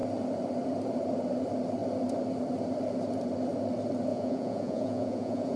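Steady airliner cabin noise inside a Boeing 737 on its landing approach: the jet engines and the rush of air over the fuselage make a low, even roar with a steady hum in it.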